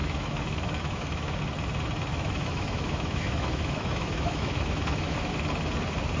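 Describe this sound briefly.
Steady low mechanical rumble and hum.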